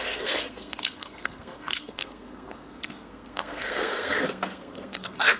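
Close-miked eating: bone-in mutton curry bitten and chewed by hand, with many short wet mouth clicks and two longer noisy stretches, near the start and about three seconds in.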